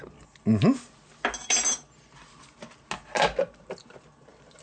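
Plastic kitchenware being handled on a wooden cutting board: a container and its ribbed lid clatter and knock a few times, about one and a half seconds in and again near the middle.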